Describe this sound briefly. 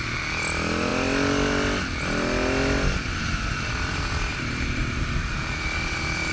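Husaberg FS650 supermoto's single-cylinder four-stroke engine under way, its note climbing repeatedly as it is revved through the gears and dropping back between pulls.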